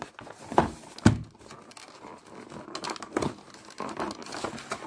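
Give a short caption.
Cardboard box being opened and a clear plastic packaging tray slid out of it: an irregular run of rustling, crinkling and scraping.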